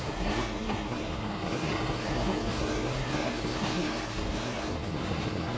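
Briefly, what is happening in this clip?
A red-and-cream historic tram running along street track, heard from inside the car: a steady rolling rumble with the wheels clicking over rail joints and a faint low steady tone.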